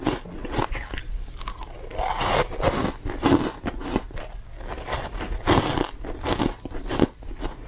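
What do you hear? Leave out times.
Close-up biting and chewing of frost-coated ice blocks.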